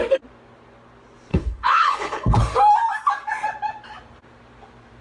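Girls laughing and shrieking, with two heavy thumps about a second apart near the middle as someone drops onto the floor.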